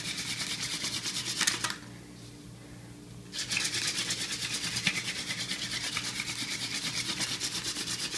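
Hand-drill friction fire: a mullein spindle spun back and forth between the palms, grinding into the notch of a willow hearthboard with a rhythmic scratchy rasp, about three strokes a second. It pauses for about a second and a half near two seconds in, then resumes. The drilling is building up brown dust in the notch on the way to an ember.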